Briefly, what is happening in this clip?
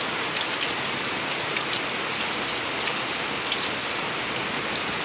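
Steady rain falling on the water of small container ponds and on plant leaves, an even hiss with many scattered drop ticks.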